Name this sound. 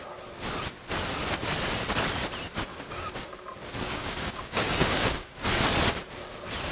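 chainsaw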